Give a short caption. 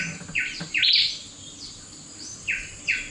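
Birds calling: runs of short, high, repeated chirps.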